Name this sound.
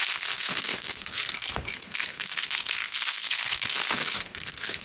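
card pack wrapper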